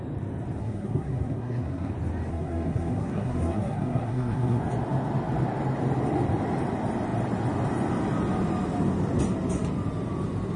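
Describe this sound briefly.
Tram pulling into a platform and braking to a stop: a rumble of steel wheels on the rails that grows louder as it passes close.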